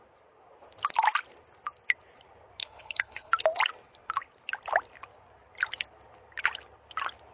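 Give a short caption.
Two pens writing at the same time on paper taped over cardboard: irregular clusters of short scratchy strokes and taps, with a faint steady hum underneath.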